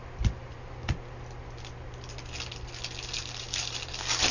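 Trading-card pack wrapper crinkling and tearing open, the rustle building and loudest near the end. Before it, two short knocks.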